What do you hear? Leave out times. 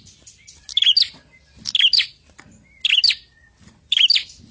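Caged prenjak (tailorbird) calling.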